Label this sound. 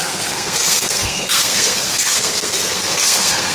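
footsteps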